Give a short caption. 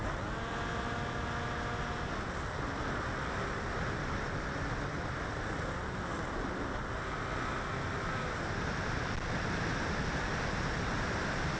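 Electric motor and propeller of a 900 mm Popwing flying wing droning over a steady rush of wind noise.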